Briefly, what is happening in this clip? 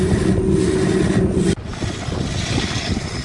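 Woodworking.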